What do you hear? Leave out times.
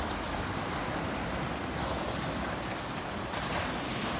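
Small ocean waves breaking and washing up a sandy beach: a steady hiss of surf that swells a few times as each wave comes in.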